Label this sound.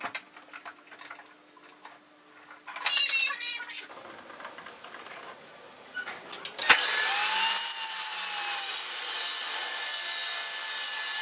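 table saw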